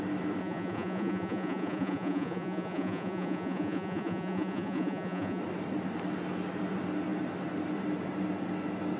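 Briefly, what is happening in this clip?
Steady mechanical hum of a fan or ventilation unit with a few fixed pitches.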